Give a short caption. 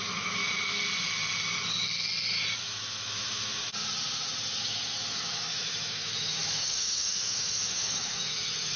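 Belt grinder running: a loud rushing hiss with whines that shift in pitch.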